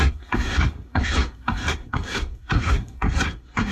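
Spokeshave shaving along a wooden axe handle in quick repeated strokes, about two a second, cutting off hardened excess carpenter's glue along with thin curls of wood.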